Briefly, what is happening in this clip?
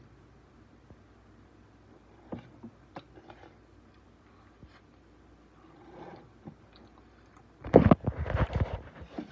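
Irregular knocks, clicks and scrapes of handling, with chewing as the air-fried cookie is tasted.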